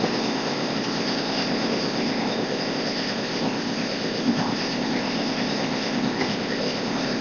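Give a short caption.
Steady running noise of a passenger train heard from on board: wheels on the rails and rushing air.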